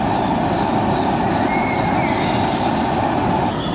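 Portable gas camping stove burner running under a pot, a steady rushing noise; the sound shifts about three and a half seconds in. Faint, short falling chirps repeat high above it.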